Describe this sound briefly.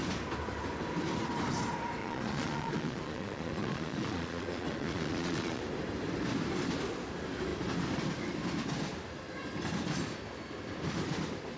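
Freight train of tank cars and boxcars rolling past, its wheels clacking over the rail joints in a steady repeating rhythm over a low rumble.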